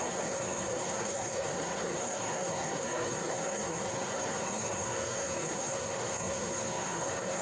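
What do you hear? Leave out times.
Large log band saw running steadily.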